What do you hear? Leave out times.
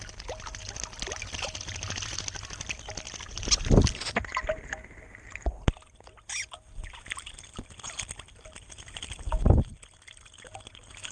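Juvenile starlings bathing in a shallow stone birdbath: water splashing and dripping as they flap and dip, with many sharp taps and a few dull thumps close to the microphone.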